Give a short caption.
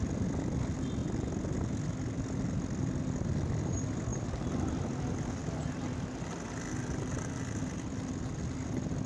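Steady city street traffic: a continuous low rumble of car and motorbike engines running on the road.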